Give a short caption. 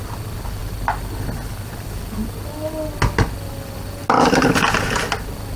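A spoon scraping flour out of a small bowl into cake batter and folding it in, with scattered scrapes and taps against the bowls.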